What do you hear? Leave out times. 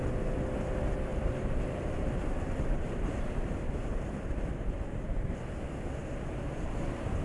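A Yamaha scooter's single-cylinder engine, heard from the rider's seat.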